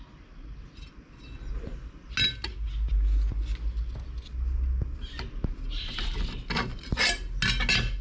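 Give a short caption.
Light metallic clinks and taps of a thin steel brush cutter blade being handled and set on a metal plate.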